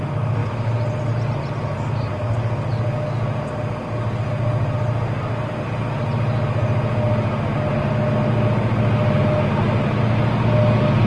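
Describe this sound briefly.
A lashup of EMD SD40-2 diesel-electric locomotives working a freight train as it approaches.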